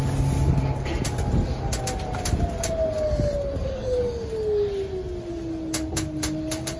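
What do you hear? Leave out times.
Electric trolleybus traction motor whining under the ride noise inside the bus.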